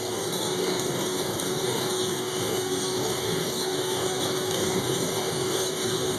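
Steady noise inside a car's cabin while driving on a wet highway in rain: tyres on the soaked road, rain and engine blending into an even rush, with a steady hum underneath.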